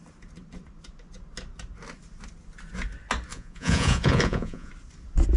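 Screwdriver and metal parts clicking and tapping as a chainsaw engine is handled on a wooden workbench, with a louder scrape about three and a half seconds in and a few heavy knocks near the end.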